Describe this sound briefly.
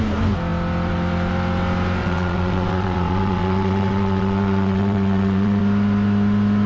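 TVR Vixen race car's engine heard from inside the cockpit, pulling hard at full throttle. Its pitch climbs steadily.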